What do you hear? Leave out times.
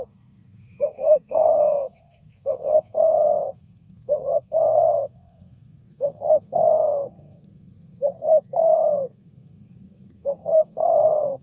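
Spotted dove cooing loudly in its rhythmic advertising call.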